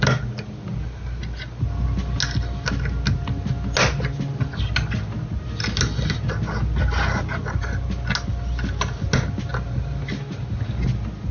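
Lego bricks clicking and clacking as they are pressed together and handled: a scattering of sharp plastic clicks at uneven intervals, the loudest about three and a half seconds in.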